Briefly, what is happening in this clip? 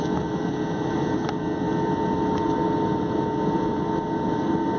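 Airliner's turbofan engines running at taxi power, heard inside the passenger cabin as a steady drone with a steady whine over it.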